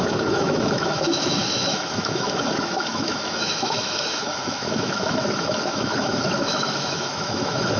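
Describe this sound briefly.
Scuba diver's regulator breathing underwater.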